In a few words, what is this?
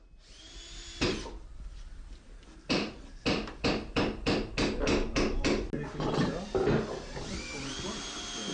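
mallet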